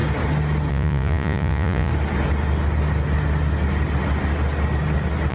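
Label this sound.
train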